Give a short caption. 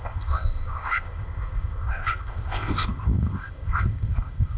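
A flock of Canada geese honking and calling, many overlapping calls close by, over a steady low rumble.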